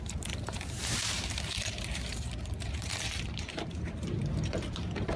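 A bunch of car keys jangling in hand, with scattered light clicks over a low rumble; one sharp click near the end.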